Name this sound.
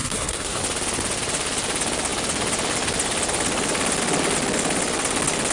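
helicopter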